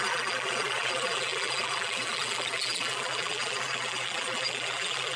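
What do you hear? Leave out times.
Logan metal lathe running while a twist drill in a tailstock drill chuck bores into a spinning cast iron blank.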